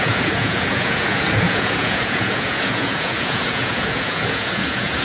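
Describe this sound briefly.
Torrential rain pouring down steadily, a dense, even hiss.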